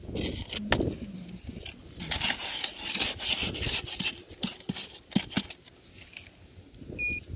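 Bare hands scraping and digging in dry soil and tearing a weed out by its roots: a rough scratching and rustling, with a few sharp clicks about five seconds in.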